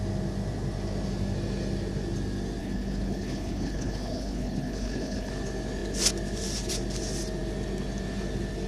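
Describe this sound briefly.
Steady mechanical hum of appliances with a few fixed tones in it.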